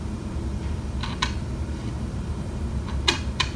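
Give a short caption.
Scattered sharp clicks or taps, in twos and threes, over a low steady rumble.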